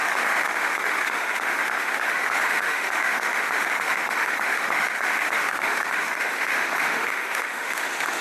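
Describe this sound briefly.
Large audience applauding without a break: a dense, even patter of many hands clapping.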